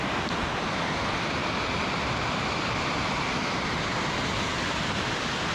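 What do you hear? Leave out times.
Fast whitewater of the Baspa River rushing past in a steady, unbroken stream of water noise.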